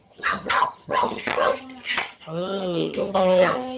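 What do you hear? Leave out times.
People talking, several voices, with a few short, sharp sounds among them.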